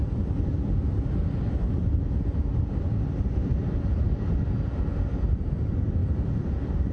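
Boeing 747's four jet engines running at low taxi power as the airliner rolls slowly along the apron: a steady low rumble with a faint high whine.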